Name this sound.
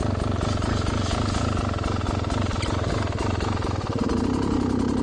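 dirt bike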